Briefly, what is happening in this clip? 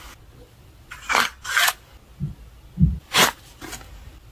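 Paper and card packaging being handled: an envelope and card rustling and sliding.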